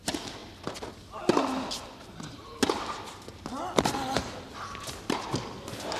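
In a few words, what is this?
tennis rally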